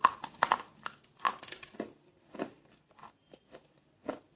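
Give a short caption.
Hard pieces of baked clay diya being bitten and chewed close to the microphone.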